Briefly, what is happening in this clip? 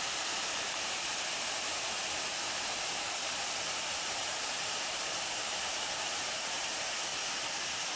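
Waterfall pouring over a rock ledge into a plunge pool: a steady, even hiss of falling water.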